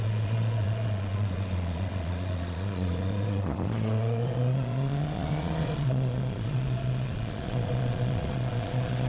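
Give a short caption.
Honda CBR650R's inline-four engine running steadily at city cruising speed over a steady rushing noise.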